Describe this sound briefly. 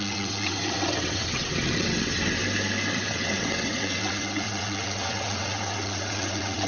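Kitchen mixer tap running at full flow into a ceramic sink, splashing into and filling the dirty-water tank of a Bissell CrossWave as it is rinsed out. The water sound swells now and then as the tank fills and is swirled, over a steady low hum.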